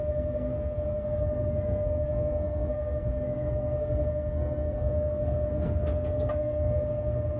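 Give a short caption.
Freight locomotive cab while the train runs, a steady low rumble under a constant high whine.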